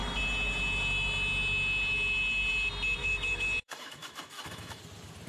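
Street traffic rumble with a few steady high-pitched tones over it, cut off abruptly about three and a half seconds in. A short run of clicks follows, then a motorcycle engine that swells louder near the end.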